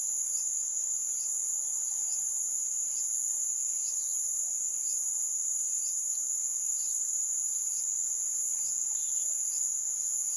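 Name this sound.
insects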